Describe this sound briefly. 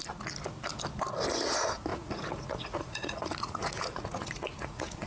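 Close-miked eating: wet chewing and lip smacks of chicken and wide belt noodles, with several longer drawn-out slurps of noodles spread through.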